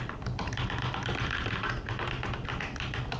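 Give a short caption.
Typing on a computer keyboard.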